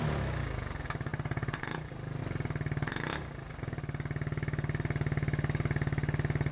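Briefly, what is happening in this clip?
Yamaha Cygnus X scooter's single-cylinder four-stroke engine, exhausting through an OVER Racing stainless and carbon aftermarket muffler.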